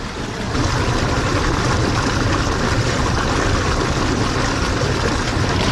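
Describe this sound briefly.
Rushing water of a rocky stream with small cascades and a waterfall plunging into a pool, a steady noise without pauses.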